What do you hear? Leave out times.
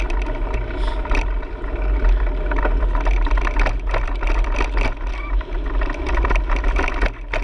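Continuous travel noise from a GoPro riding fast along a dirt trail: a heavy low rumble of wind and jolting, a steady mechanical drone, and frequent small rattles and clicks from the rough ground.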